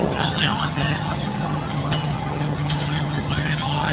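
Distant, overlapping shouts of players across an outdoor soccer field, with a sharp thud of the ball being kicked just after the start and another about two seconds in.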